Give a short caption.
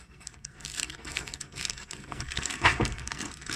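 Clear plastic bag crinkling as a toy train carriage is worked out of it by hand.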